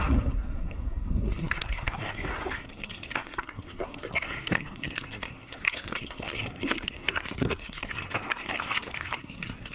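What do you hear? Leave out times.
Shallow seawater sloshing and splashing at the shoreline.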